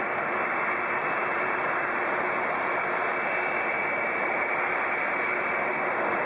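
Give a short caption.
Steady jet turbine rush with a thin high whine, from a Boeing 747-400 at the gate.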